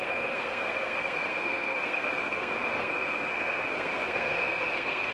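Railway coach wheels squealing on a curve: a steady high-pitched flange squeal over the train's running noise. The sound cuts out for an instant near the end.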